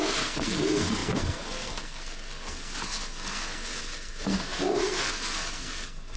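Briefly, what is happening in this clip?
Plastic grocery bags crinkling and rustling as they are lifted out of an insulated delivery bag, while a dog barks at intervals.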